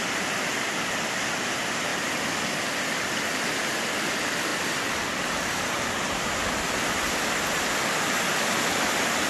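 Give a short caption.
Rushing water of a fast mountain river's rapids, a steady even roar.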